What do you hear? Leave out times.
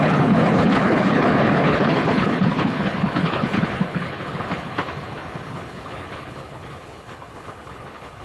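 LBSCR A1X Terrier 0-6-0 steam tank engine hauling a train of carriages passes by.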